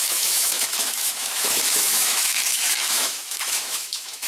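Cardboard box and packing being handled and pulled about: continuous rustling and scraping of cardboard with scattered sharp crackles and knocks.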